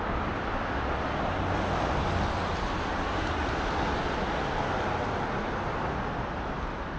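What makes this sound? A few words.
road traffic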